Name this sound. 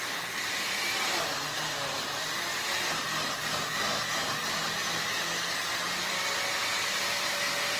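blender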